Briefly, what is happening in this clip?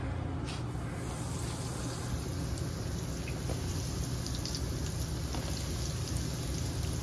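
Breaded curry buns deep-frying in a commercial fryer: the oil sizzles and crackles steadily with scattered tiny pops.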